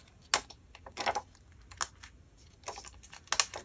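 Scattered light clicks and crinkles of a clear plastic sheet of adhesive enamel dots being handled while a dot is picked off it with the fingers, about five short sounds with quiet gaps between.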